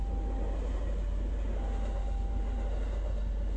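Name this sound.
level crossing alarm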